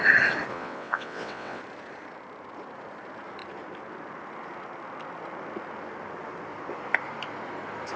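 A motorcycle tank bag being opened and handled: a loud rasp about a second long at the start, then a few light clicks over steady street noise.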